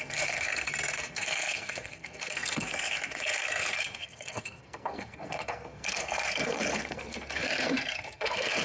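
A steel lifting chain rattles and clinks against a truck's bare engine block and a steel plate, with one sharp metallic clink about two and a half seconds in.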